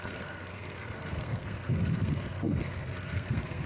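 Wind rumbling on the microphone while riding a bicycle along a road, with a few stronger gusts about halfway through.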